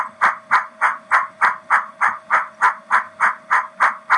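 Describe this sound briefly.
Steam-exhaust chuffs from a Doehler & Haass DCC sound decoder in an O gauge Terrier tank engine model, played through the model's small speaker as the locomotive runs.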